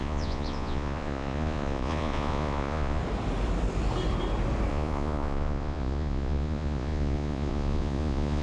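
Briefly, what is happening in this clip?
Road traffic on a city street: a steady rumble of car engines and tyres.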